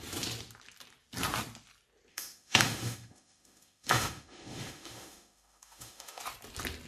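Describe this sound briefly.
Hands kneading and squeezing a large lump of old slime mixed with clay.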